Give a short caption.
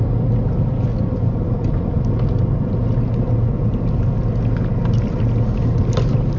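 Boat motor idling steadily with a low rumble.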